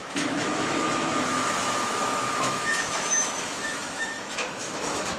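Container freight train's flat wagons rolling past at close range, wheels clicking over the rail joints. A brief high squeal rings out from about half a second in.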